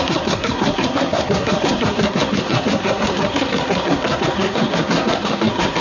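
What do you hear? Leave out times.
Brother SE600/SE625 embroidery machine stitching a pattern.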